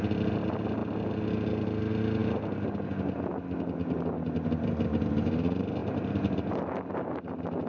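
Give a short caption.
A motor vehicle's engine running steadily.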